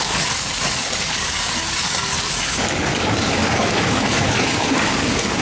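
Heavy hail and rain pelting down in a strong wind: a dense, steady hiss with a low rumble. About three seconds in it switches to another recording in which scattered sharp hits stand out from the hiss.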